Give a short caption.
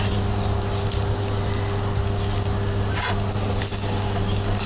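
Shashlik skewers of fatty neck meat sizzling over hot coals, with scattered sharp crackles and pops, over a steady low hum.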